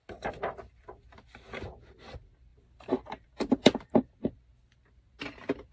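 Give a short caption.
Makeup products and their cases being handled and rummaged through: a run of short clicks, taps and rattles of small hard objects, in clusters with brief pauses between them.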